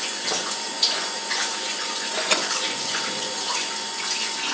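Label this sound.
running water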